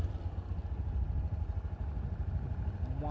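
Strong wind buffeting the microphone: a heavy, fluttering low rumble, with an engine running underneath it. A man's voice starts near the end.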